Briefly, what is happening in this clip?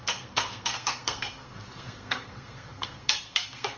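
Spoon tapping and scraping against a small blender cup as coarse chili sambal is scooped out: irregular sharp clicks, sometimes several in quick succession, over a low steady hum.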